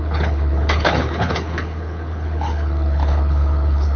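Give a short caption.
Kobelco tracked excavator's diesel engine running steadily under load, with a whine that comes and goes as the boom and bucket are worked.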